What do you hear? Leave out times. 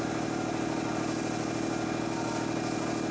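A standing 205 series electric train's equipment running with a steady hum.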